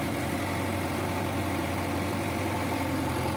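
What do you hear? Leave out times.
JCB backhoe loader's diesel engine running steadily, its pitch and load rising and easing as it works the rear bucket to dig soil and dump it into a tractor trolley.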